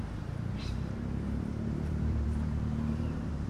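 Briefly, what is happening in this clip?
Road traffic passing on a city street.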